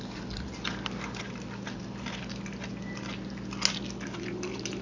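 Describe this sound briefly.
A Rottweiler chewing and biting on a rubbery raw goat green tripe, with irregular chewing clicks throughout over a steady low hum.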